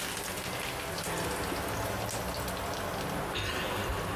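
Hot oil sizzling in a small tempering pan as curry leaves fry with cumin seeds and urad dal, with a few sharp pops scattered through it. The sizzle swells briefly near the end.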